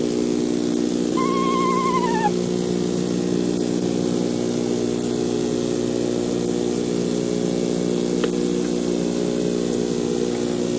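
Eastern screech owl gives one short quavering call about a second in, lasting about a second and dropping in pitch at the end. A steady low hum runs underneath.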